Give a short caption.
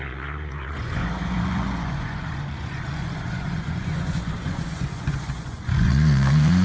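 A 1989 Mitsubishi Pajero short-wheelbase 4WD driving across a grassy paddock.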